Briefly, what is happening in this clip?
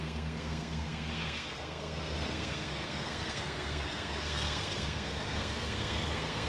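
Race truck's turbodiesel engine running hard as it laps the circuit.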